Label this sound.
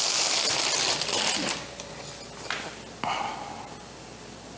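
plastic bag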